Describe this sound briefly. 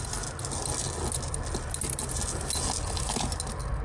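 Costume jewellery clinking and jangling as pieces are picked up and handled, in irregular small clicks with a few sharper ones.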